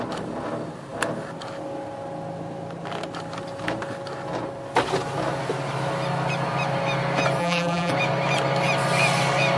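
Diesel freight locomotive running as it approaches and passes, its engine drone growing steadily louder. There is a sharp knock about halfway through, and quick high chirps or squeaks come through the second half.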